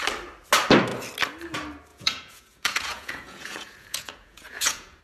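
Hockey sticks and a puck clacking and scraping on a concrete floor: a string of sharp hits, the loudest about half a second in and another at the very end, ringing in a small hard-walled room.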